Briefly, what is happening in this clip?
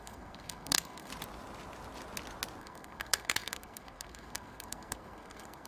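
Newly lit campfire of split birch logs on dry grass and bark tinder crackling, with irregular sharp pops.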